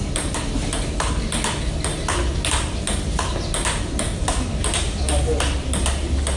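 Table tennis rally: the ping-pong ball clicking back and forth off the paddles and the table, a quick steady run of about three to four sharp clicks a second.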